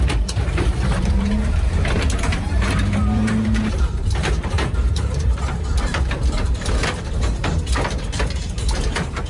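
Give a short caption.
Engines of lowered mini trucks rumbling as the trucks roll slowly past one after another, with crowd chatter.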